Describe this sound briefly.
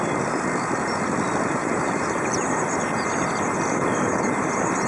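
Airbus A319 airliner's jet engines running at low power as it taxis: a steady rush with a thin high whine.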